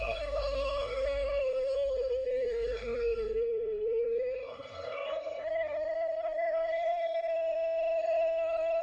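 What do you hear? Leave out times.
Federal Signal Thunderbeam (RSH-10) outdoor warning siren, its reflector disc broken, sounding the attack signal.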